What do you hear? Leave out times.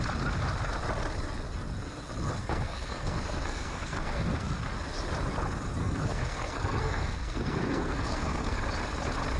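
Wind buffeting an action camera's microphone over the rumble of a downhill mountain bike's tyres on a dirt trail and the rattle of the bike over rough ground, with a few sharper knocks from bumps.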